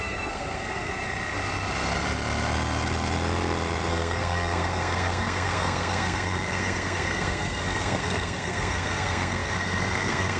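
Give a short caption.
Suzuki V-Strom DL1000's V-twin engine running while riding, its pitch rising and falling as the throttle is opened and eased off.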